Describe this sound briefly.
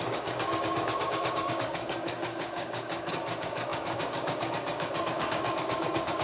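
CNY E960 computerized embroidery machine stitching a design: a fast, steady needle chatter with a whine that steps up and down in pitch.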